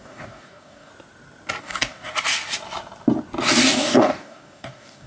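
Plastic DVD case being handled and slid into its cardboard slipcover: light clicks and rubbing, then a louder scraping slide a little before four seconds in.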